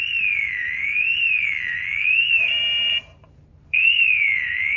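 A firefighter's PASS (personal alert safety system) distress alarm, manually switched on, sounding a loud warbling tone that sweeps up and down about once a second. It changes briefly to a steadier tone, breaks off for under a second about three seconds in, then resumes.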